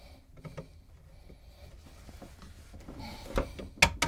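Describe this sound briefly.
Irregular knocks, scrapes and rubbing from someone moving about and handling tools and parts in a cramped boat locker.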